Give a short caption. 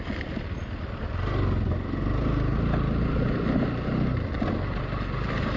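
Motorcycle engine running under way on a rough gravel track, with wind buffeting the microphone and scattered knocks and rattles from the bumps.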